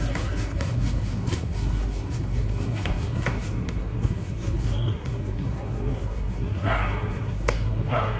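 Rustling and scratching with light clicks as a kitten and a rabbit move about in a plastic basket of toys, over a steady low hum. Two short rasping scuffs come near the end, with a sharp click between them.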